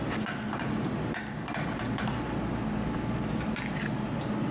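Metal kitchen tongs clicking against a baking pan while lifting a baked fish fillet: about six sharp clicks spread over the first four seconds, over a steady low hum.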